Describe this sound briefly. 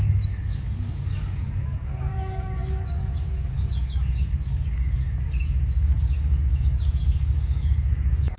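Outdoor rural ambience: a steady high-pitched insect drone over a low rumble, with occasional bird calls and a few light clicks of a spoon against plates.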